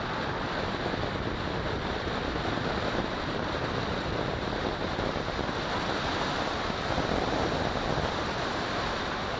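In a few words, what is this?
wind noise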